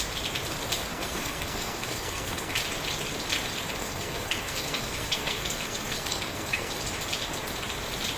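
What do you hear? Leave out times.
Steady fine crackling and hissing of hot fried bread squares soaking in sugar syrup in a pot.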